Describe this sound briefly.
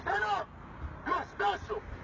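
Men's voices talking in short, indistinct phrases, over a steady low rumble of street traffic.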